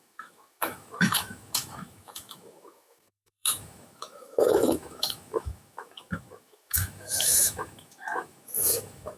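Close-miked eating sounds: chewing and mouth noises from mouthfuls of food, in irregular short bursts with a brief pause about two and a half seconds in.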